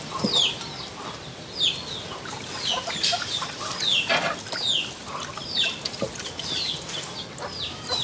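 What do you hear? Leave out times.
Domestic fowl calling.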